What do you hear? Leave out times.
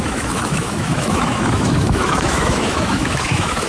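Dog sled moving over a packed-snow trail: a steady hiss of the runners on snow.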